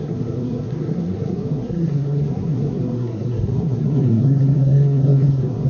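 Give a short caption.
Low steady rumble of a running engine, growing gradually louder.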